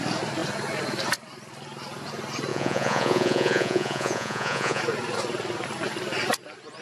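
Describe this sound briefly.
Macaque monkeys calling and screaming, with a baby monkey's high cries among them, over a steady low rumble. The sound cuts off abruptly and restarts several times.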